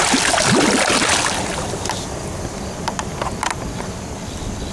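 A hooked tiger musky thrashing at the surface, a burst of splashing that lasts about a second and a half and then dies away. A few sharp little knocks follow.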